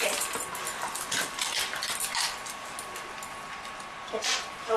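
A wire fox terrier's collar tags jingling and its claws clicking on a hard floor as it moves and sits, busy in the first couple of seconds, then a single sharp click near the end.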